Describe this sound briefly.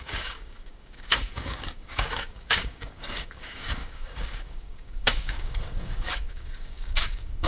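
A shovel chopping and scraping into packed snow.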